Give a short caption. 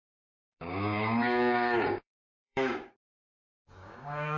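Cow mooing: three long moos.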